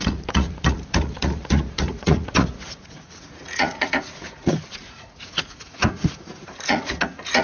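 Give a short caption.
Socket ratchet clicking as an 18 mm caliper bracket bolt is backed out.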